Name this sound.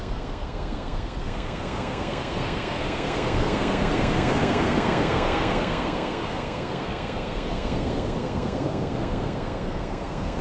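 ocean waves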